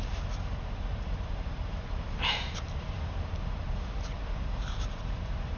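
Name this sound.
glove rustling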